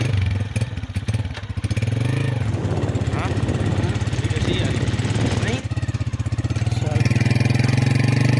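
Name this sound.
motorcycle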